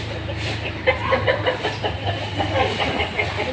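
Birds calling faintly: a string of short, separate calls starting about half a second in.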